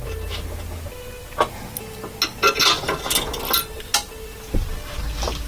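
Light metallic clicks and taps, a few scattered and irregular, as bolts are fitted by hand through a steel caliper bracket into the rear hub upright.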